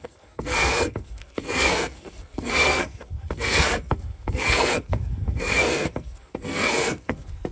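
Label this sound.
hide scraper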